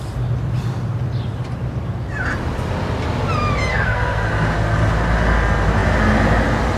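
Street traffic rumbling. About two and a half seconds in, a high whine joins it, slides down in pitch and then holds steady.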